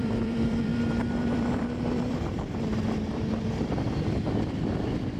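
Yamaha R6 inline-four sport bike engine running at steady cruising revs, with wind and road rush over the microphone. The engine note breaks briefly about two and a half seconds in, then carries on steady.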